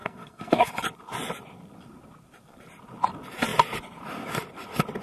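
Gusty wind buffeting the camera microphone, broken by irregular scrapes and knocks of the camera being handled.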